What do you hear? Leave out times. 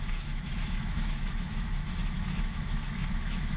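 Harley-Davidson Dyna Fat Bob's air-cooled V-twin engine running steadily under the rider.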